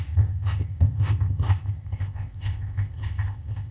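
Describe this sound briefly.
Chewing a mouthful of raw red shallot dipped in mackerel chili paste.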